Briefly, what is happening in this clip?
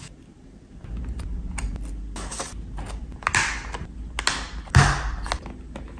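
Close-up handling of a plywood pinhole camera kit being assembled: the paper bellows rustles and crinkles, and the thin wooden parts click and tap as they are pressed and fitted together. The sounds are irregular, with short rustles and scattered sharp clicks.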